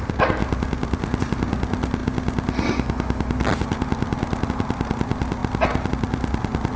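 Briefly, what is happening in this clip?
A machine running with a steady, very rapid pulsing, with a few sharp clicks over it.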